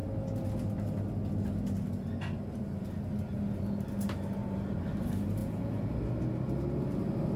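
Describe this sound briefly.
Diesel engine of a 2008 Mercedes-Benz O530 Citaro bus idling steadily at a stop, with a few faint clicks over it.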